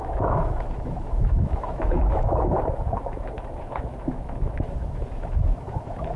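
Muffled underwater water noise picked up by a submerged camera: an uneven low rumble of moving water with faint gurgles and a few scattered clicks.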